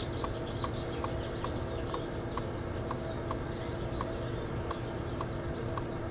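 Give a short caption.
Steady hum of swimming-pool equipment running the Navigator pool cleaner under the cover.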